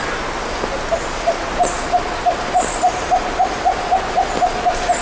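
A run of about sixteen short hooting notes at one steady pitch, about three and a half a second, starting about a second in and stopping near the end. A few faint, high, short chirps sound above it.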